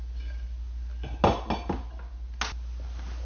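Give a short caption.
Black metal lamp-pole tubes knocking and clinking against each other, the heavy metal base and the wooden bench as they are handled and the pole is stood on the base.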